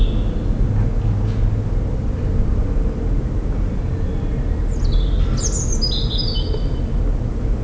Köln, Maastrichter Str., backyard balcony - robin
A Robin in the backyard, evening ambience
(Sony PCM D50, DPA4060)
Köln, Deutschland, 1 April, 19:34